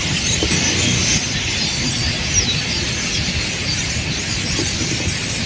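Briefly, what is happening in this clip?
A huge flock of starlings gathered on power lines, chattering all at once: a dense, continuous high-pitched mass of chirps, whistles and clicks.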